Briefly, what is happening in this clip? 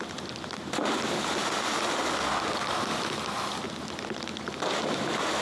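Steady rushing water noise at a snowboard water-jump landing pool.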